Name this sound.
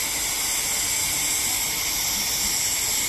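steam locomotive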